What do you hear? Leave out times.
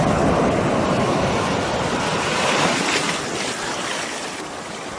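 Sea waves washing onto a shore.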